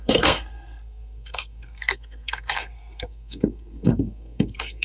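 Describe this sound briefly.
Scattered small clicks and taps of a metal pry tool and fingers on a smartphone's aluminum midframe and housing as the midframe is pried loose and lifted out.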